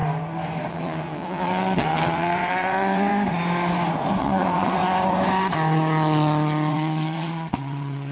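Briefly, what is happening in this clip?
Rally car engines at high revs, the pitch climbing and dropping in steps with each gear change.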